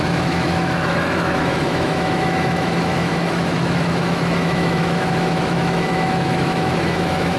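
Steady hum of powered-up machine-shop equipment: a low electrical and motor drone with a couple of faint steady whines above it, unchanging throughout.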